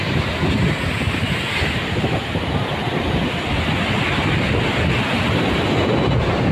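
Steady rushing noise of sea waves washing onto the shore, mixed with wind blowing across the microphone.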